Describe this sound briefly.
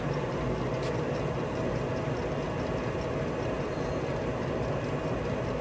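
Warner & Swasey 5A saddle turret lathe running under power: a steady gear-drive hum with scattered light ticks.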